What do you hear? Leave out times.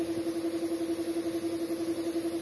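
Air spray gun hissing as it sprays paint onto a motorcycle wheel rim.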